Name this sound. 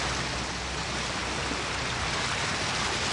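wind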